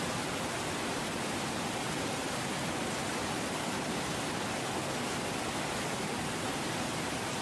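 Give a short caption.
Light rain falling on a wet concrete path, a steady, even hiss of fine drops.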